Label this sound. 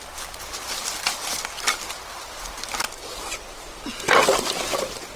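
firewood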